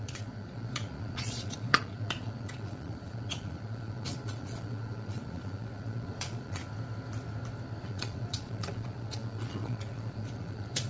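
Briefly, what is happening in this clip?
Eating sounds from a seafood boil: sparse, irregular sharp clicks and cracks as shellfish shells are picked apart by hand and the meat is chewed, over a low steady hum.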